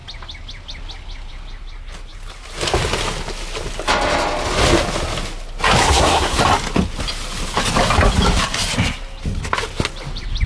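Plastic trash bags rustling and crinkling as a gloved hand digs through a dumpster full of bagged trash and cardboard, starting about three seconds in, with a few sharp knocks.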